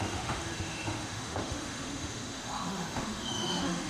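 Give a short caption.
Tobu 10050 series electric commuter train pulling into a station, its wheels knocking over rail joints in an irregular clatter over a low rumble.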